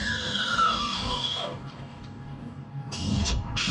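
Skyfire SVM-1 mini mill's spindle winding down, its whine falling steadily in pitch for about a second and a half. About three seconds in come two short hissing bursts, in keeping with a tool change before the next facing pass.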